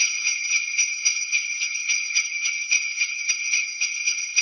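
Sleigh bells jingling in a steady rhythm, about three shakes a second, a bright high ringing with no low sound under it.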